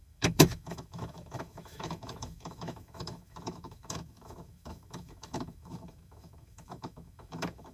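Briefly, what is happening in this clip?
Plastic dashboard trim of a 1998–2002 Honda Accord being worked loose with a hand pry tool: scattered clicks, taps and scrapes.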